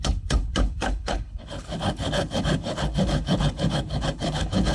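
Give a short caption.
A hammer driving nails into the wooden slats and battens of a small chicken coop's sloping roof.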